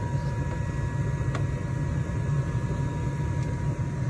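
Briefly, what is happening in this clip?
Gas furnace running with its fans on: a steady, even fan noise and low hum with a steady whine above it.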